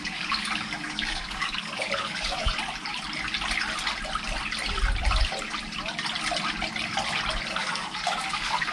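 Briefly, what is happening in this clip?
Water draining steadily into a culvert that has just been cleared of a beaver blockage, running with a fine, even flicker.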